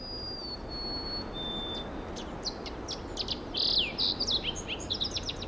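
Birds singing over a steady background of ambient noise. A few long whistled notes come first, then a quick run of sharp chirps in the second half, loudest about three and a half seconds in.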